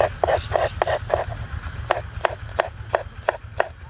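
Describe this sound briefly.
Kitchen knife chopping green chillies on a bamboo cutting board.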